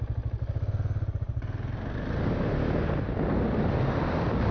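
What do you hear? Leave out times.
KTM Duke motorcycle engine running as the bike is ridden.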